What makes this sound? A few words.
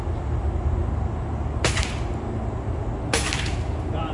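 air rifle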